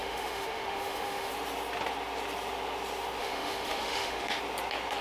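Steady mechanical hum of room air conditioning, with a faint click about two seconds in and two sharper light clicks near the end.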